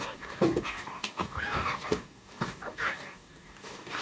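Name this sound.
dog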